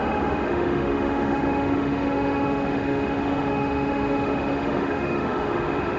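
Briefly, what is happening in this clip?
Airbus A320's CFM56-5B turbofan engine heard from inside the cabin during the climb: a steady roar carrying the engine's buzzsaw, a cluster of steady droning tones from the fan at high thrust.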